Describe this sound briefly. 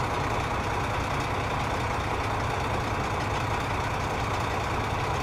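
Heavy diesel engine running steadily at a constant speed, with no revving: a low hum with a thin, steady whine above it.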